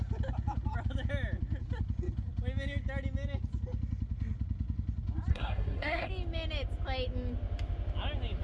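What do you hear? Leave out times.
A vehicle engine idling steadily under people talking.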